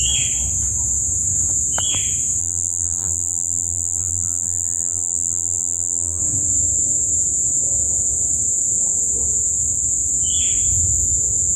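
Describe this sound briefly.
Dense chorus of crickets, a loud steady high-pitched trill throughout.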